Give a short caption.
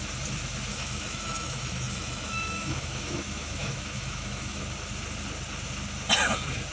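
Engine of a large vehicle idling steadily while stopped in a traffic queue, heard from inside the cab.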